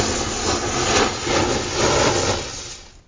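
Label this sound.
firework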